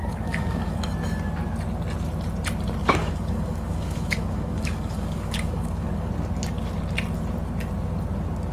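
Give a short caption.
Close-miked eating sounds: fried egg noodles slurped and chewed.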